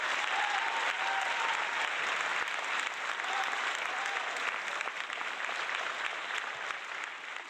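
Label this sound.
applause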